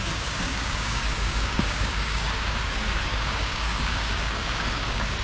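Steady, even outdoor noise hiss with a low rumble underneath, starting after a moment of silence at the very beginning.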